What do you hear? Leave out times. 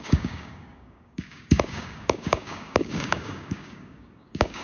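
Consumer aerial fireworks launching and bursting overhead: about twenty sharp bangs at an irregular pace, each trailing off in a crackling hiss, with brief lulls between volleys.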